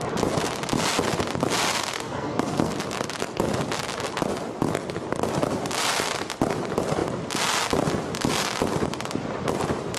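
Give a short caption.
Tai Pan 'Apocalypse' 61-shot consumer firework barrage cake firing from a single ignition.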